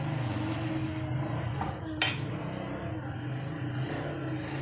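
A metal serving spoon clinks once sharply against a plate as vegetables are served, over a steady low background hum.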